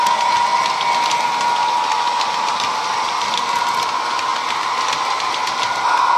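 Heljan OO gauge Class 86 model locomotive's Legomanbiffo DCC sound decoder playing a steady electric-locomotive whine through its speaker, with light clicking from the model coaches' wheels on the track. The whine grows louder about six seconds in.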